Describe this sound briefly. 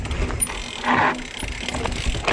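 Mountain bike moving over rough, rocky trail ground: the rear hub's freewheel ticking like a ratchet, mixed with rattles and knocks from the bike, over a steady low rumble.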